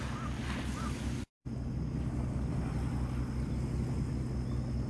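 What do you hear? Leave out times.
A boat's engine running as a steady low hum with an even pulsing beat, under the rush of water and wind noise on the microphone.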